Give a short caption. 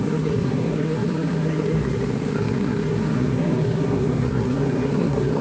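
Husqvarna PW3200 gasoline pressure washer's small engine running at a steady speed under load, with the hiss of the spray as the foam cannon is used.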